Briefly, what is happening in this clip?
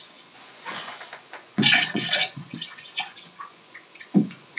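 Liquid chemical cleaner poured from a plastic bottle into a plastic boiler feed tank, pouring and splashing faintly in a few short spells.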